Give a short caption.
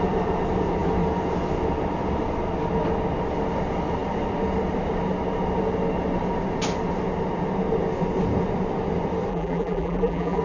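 JR Hokkaido 733 series 3000-subseries electric multiple unit running at steady speed, heard from inside the car: a constant rumble of wheels on the track with steady humming tones from the running gear.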